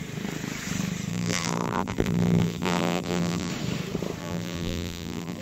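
Domestic cat purring faintly while being stroked, a low pulsing rumble in stretches with short breaks. A sharp click about two seconds in, with some rustling around it.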